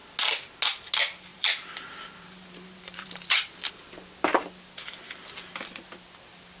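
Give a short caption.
Cloth duct tape being ripped off the roll.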